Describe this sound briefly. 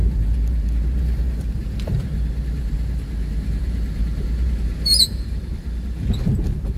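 1940 Chevrolet Master Deluxe's inline-six engine running with low road rumble, heard from inside the cabin while the car drives.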